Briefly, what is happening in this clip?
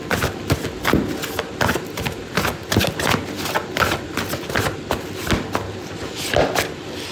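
A deck of oracle cards being shuffled by hand.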